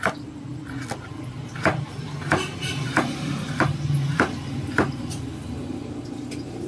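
Knife slicing a carrot on a plastic cutting board: seven sharp knocks of the blade on the board, a little over half a second apart after a longer gap following the first, then stopping.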